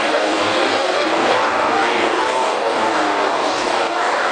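Several MotoGP race motorcycles passing at high revs, their high engine notes overlapping and shifting slightly in pitch.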